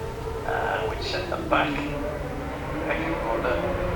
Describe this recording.
the steve henshaw gold cup 2022 ... sidecar practice ... dpa 4060s on t'bar on tripod to zoom f6 ...